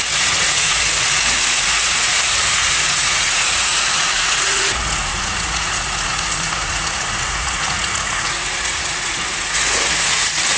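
Chopped onions and tomatoes sizzling steadily in hot mustard oil in a non-stick kadai, being stirred with a wooden spatula.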